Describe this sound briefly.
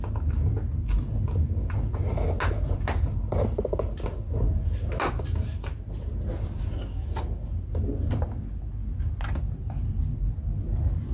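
Cardboard packaging being handled: box flaps opened and a small inner carton slid out, a run of light scrapes, rustles and taps.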